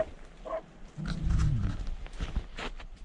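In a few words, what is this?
dog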